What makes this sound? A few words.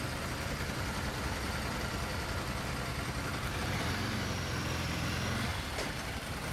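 motorcycle engine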